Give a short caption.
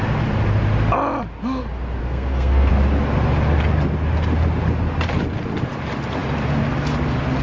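A person eating cheese fries close to the microphone, with chewing and food handling, over a steady rumble of road traffic.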